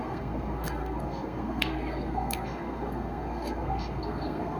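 Close-miked chewing of fruit with a few short mouth clicks, over a steady low background hum.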